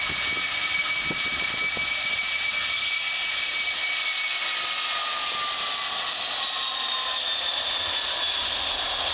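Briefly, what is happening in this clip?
Airbus A310-308F freighter's twin General Electric CF6 turbofans at take-off thrust.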